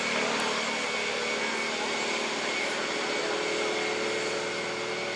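Airbus A400M Atlas's four turboprop engines running at low power on the ground: a steady whine over a wide rushing noise that eases very slightly.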